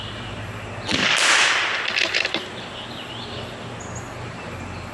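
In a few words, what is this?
rifle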